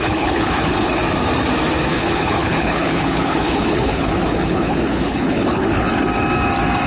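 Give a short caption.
Fendt 1167 Vario MT rubber-tracked tractor driving past on gravel, its engine running steadily with a thin high whine over the low drone.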